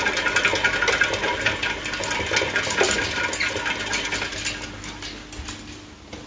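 Pet rat running in a green plastic exercise wheel: a fast, dense pattering and rattle of small feet and the spinning wheel, dying down over the last couple of seconds.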